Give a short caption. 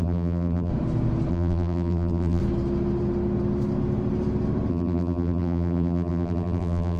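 Mercedes-Benz Citaro O530G articulated diesel bus with a Voith DIWA 3 automatic gearbox, heard from on board while driving: a steady engine rumble with a drivetrain whine.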